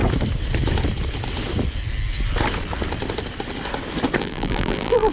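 Mountain bike rolling fast down a dirt forest trail, heard from a camera on the rider: wind buffeting the microphone as a deep rumble, with tyre noise and short knocks and rattles from the bike over bumps.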